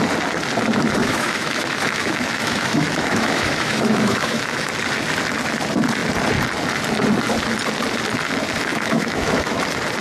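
Steady splashing water noise from a rowing eight's oars, with a soft knock recurring about every one to one and a half seconds in time with the strokes.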